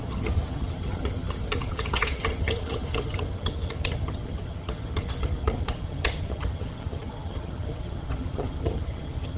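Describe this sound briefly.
Cake batter being poured from a plastic blender jug into an aluminium tube pan: faint, irregular light clicks and taps over a low steady hum.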